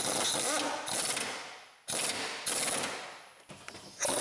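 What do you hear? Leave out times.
Impact wrench hammering in a string of short bursts, about seven, driving down and tightening the engine mount bolts.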